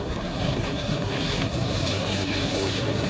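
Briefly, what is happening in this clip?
GE AC4400CW diesel locomotive's engine running with a steady low drone as it passes, over the constant wheel-on-rail noise of loaded coal hoppers rolling by.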